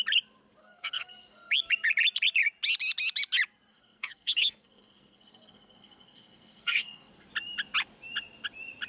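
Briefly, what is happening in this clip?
Red-whiskered bulbuls singing.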